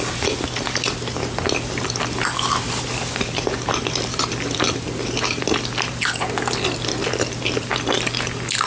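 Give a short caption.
Close-miked chewing of soft, cheese-covered chili fries: a steady run of irregular wet mouth clicks and smacks.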